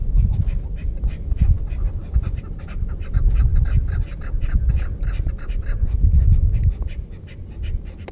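Chukar partridges calling: a fast, steady run of clucking notes, several a second, over a low rumble.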